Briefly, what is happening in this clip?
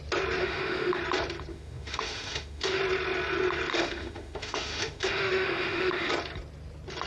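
1960s landline telephone's rotary dial being turned and released digit after digit as a number is dialled. Each release gives a whirring return with sharp clicks.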